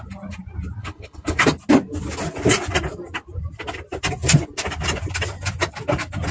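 Irregular clicks and knocks of a circular saw's plastic housing and loose parts being handled during disassembly, with a few louder knocks about one and a half, two and a half and four and a half seconds in.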